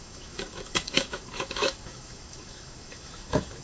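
Handling noises: scattered soft rustles and small clicks as food packaging and items are picked up and moved, with one sharper click about three and a half seconds in.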